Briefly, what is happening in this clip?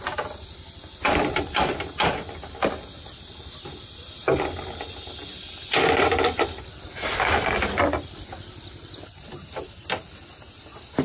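Irregular knocks and clatters, some coming in quick runs, over a steady high drone of insects.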